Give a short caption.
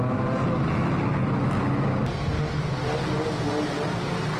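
Engines of a pack of pre-1975 classic saloon stock cars racing around a shale oval, several overlapping engine notes rising and falling as the cars lift off and accelerate through the bends.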